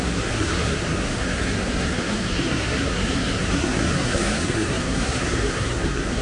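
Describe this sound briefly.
Sea waves breaking on the beach, a continuous rushing surf, with gusty wind buffeting the microphone.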